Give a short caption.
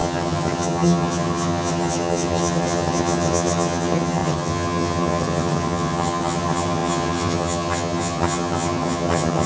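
Colored pencil scratching on paper in quick, short repeated strokes while drawing fine detail.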